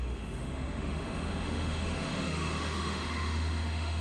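City transit bus pulling away from the stop and accelerating: a deep steady rumble with a thin whine that climbs in pitch, then levels off.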